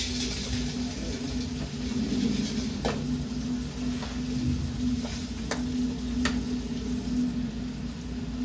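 Food sizzling on a hot cooking surface, over a steady low hum, with a few sharp utensil clicks in the middle.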